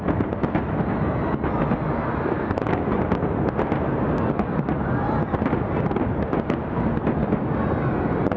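Large aerial fireworks display: many shells bursting at once in a continuous dense crackle, with sharp bangs throughout.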